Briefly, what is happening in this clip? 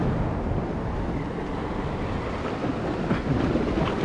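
Surf washing along the shore with wind buffeting the microphone, a steady rushing noise throughout.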